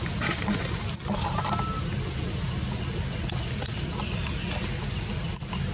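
Two short, high-pitched animal chirps, the first about half a second in and the second near the end, over a steady faint outdoor background, with a couple of small clicks in between.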